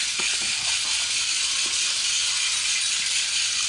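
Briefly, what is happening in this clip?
Battery-powered Tomy toy train engines running along plastic track: a steady, high whirr and rattle of their small motors and gears.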